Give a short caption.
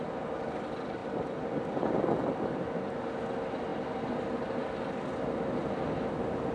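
Passenger train hauled by an electric locomotive rolling across a steel truss railway bridge: a steady rumble with a constant hum, swelling louder briefly a few times. Wind on the microphone.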